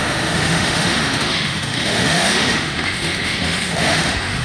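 Dirt bike engine revving up and down, with two louder rev bursts about two and a half and four seconds in. The throttle cable is broken, so the engine is revved by pulling the cable with the rider's teeth.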